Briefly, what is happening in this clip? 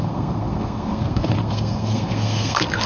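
Canoe being paddled on calm water: faint trickling and dripping from the paddle, with a few short knocks of paddle or gear against the Pelican Colorado canoe's hull.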